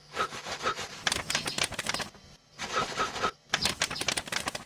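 Rapid, dry clattering clicks like typewriter keys, coming in three runs broken by two short pauses.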